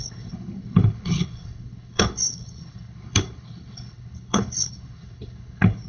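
Straight razor being honed on a wet Shapton Pro water stone: a sharp click each time the blade is rolled over on its spine at the end of a stroke, seven in all about every second, with a faint swish of the steel across the stone between clicks.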